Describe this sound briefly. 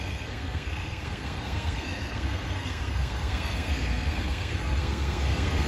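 Florida East Coast freight train's autorack cars rolling past: a steady rumble of steel wheels on rail.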